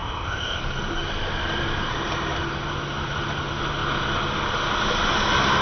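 Honda Africa Twin motorcycle riding slowly over a rough dirt track: a steady low engine hum with road and wind noise, growing somewhat louder toward the end.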